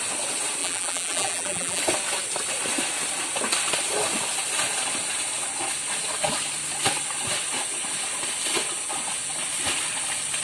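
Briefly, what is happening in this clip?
Forest ambience: a steady high-pitched hiss.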